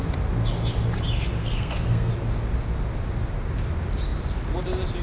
Yuan Ze University, Taoyuan County - Sit in the smoking area
Traffic Sound, Birds singing, Students voice chat, Binaural recording, Zoom H6+ Soundman OKM II